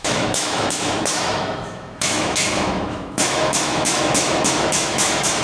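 A hand hammer striking repeatedly, roughly three blows half a second in runs, each blow ringing on.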